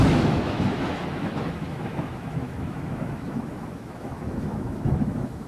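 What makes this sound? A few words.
thunder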